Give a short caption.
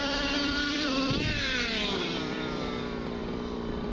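HPI Baja 5T 1/5-scale RC truck's small two-stroke petrol engine running and revving up and down over and over, its pitch rising and falling with each burst of throttle.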